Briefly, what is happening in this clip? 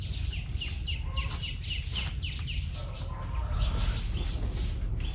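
Birds chirping in short, quickly repeated peeps, with a steady low rumble underneath.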